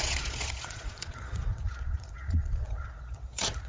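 Bear Archery Royale compound bow shot about three and a half seconds in: one sharp snap as the string is released. A fainter knock follows about half a second later as the arrow strikes the target.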